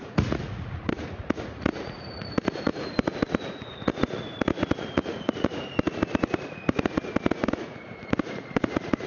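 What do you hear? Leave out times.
Fireworks going off in a dense, continuous barrage: a rapid jumble of bangs, pops and crackles from many shells and rockets bursting at once.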